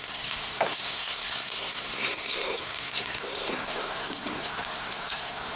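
Sliced shallots and garlic sizzling and crackling in hot oil in a wok, with a wooden spatula stirring and scraping the pan now and then.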